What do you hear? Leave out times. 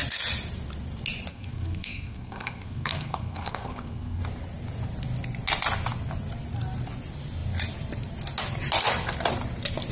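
Hard plastic Playmobil toy parts clicking and knocking together as figures are set into a toy police truck and its roof is fitted on. The clicks come at irregular intervals, with a few louder ones.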